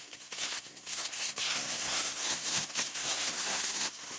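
Plastic stretch wrap being pulled and handled, a dense run of quick crinkles and rustles.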